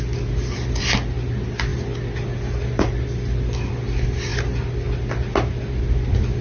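Tarot cards being drawn from the deck and laid down on a cloth: a few soft, sharp card snaps and taps, about three of them spaced a second or two apart, over a faint steady hum.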